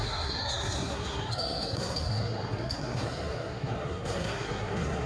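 Volleyball play in a large, echoing sports hall: athletic shoes squeaking on the wooden court several times, with the thuds of the ball being struck and bouncing, over a steady murmur of players' voices.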